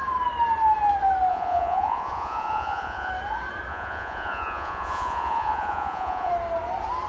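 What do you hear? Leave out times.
Emergency-vehicle sirens wailing, two of them overlapping.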